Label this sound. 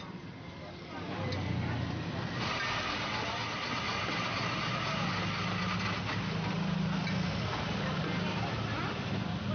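traffic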